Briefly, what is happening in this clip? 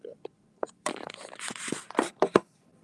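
Stylus tapping and scraping across an iPad's glass screen while handwriting numbers, picked up loudly by the tablet's own microphone. A few light taps come first.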